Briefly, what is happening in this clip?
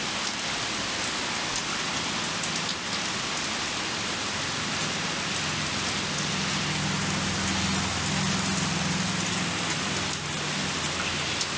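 Heavy rain pouring down steadily onto roofs and pavement.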